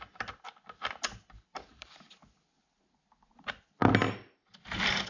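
Metal chainsaw multi-tool socket wrench clicking and scraping against the chainsaw's bar nut as the nut is tightened, in short irregular ticks. About four seconds in comes a loud thunk as the tool is set down on the wooden workbench.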